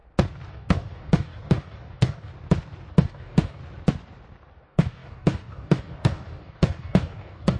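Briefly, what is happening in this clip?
Daytime fireworks bursting overhead in loud bangs.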